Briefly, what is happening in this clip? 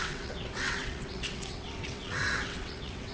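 Crows cawing, four harsh caws spaced unevenly, over a steady low hum and faint, quick repeated chirps from another bird.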